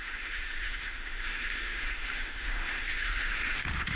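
Choppy seawater hissing and sloshing around a surfboard as it is paddled out, heard from a camera just above the water, over a steady low rumble. Near the end comes a loud, sudden splash as water washes over the camera.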